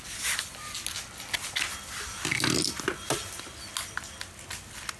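A few sharp clicks and knocks, with a short scuffling noise midway, from a Makita 12V cordless screwdriver and its battery being handled. No motor is running.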